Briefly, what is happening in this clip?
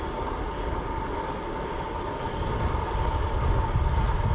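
Riding noise of a time-trial bicycle at about 22 mph: wind rushing over the camera microphone and tyre hum on the road, with a steady high whine throughout.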